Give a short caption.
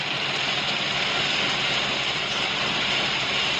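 Pezzolato PTH 30/50 tractor-PTO wood chipper running at speed and chipping crane-fed branches, with the tractor engine working under load: a loud, continuous dense grinding noise.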